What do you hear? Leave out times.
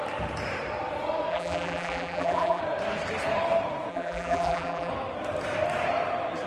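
A basketball being dribbled on a gym floor, the bounces echoing around the hall, under indistinct voices of players and spectators.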